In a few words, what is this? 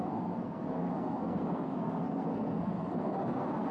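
background rumble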